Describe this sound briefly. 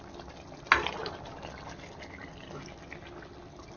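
Chicken curry boiling in a steel kadai, a steady bubbling and hissing.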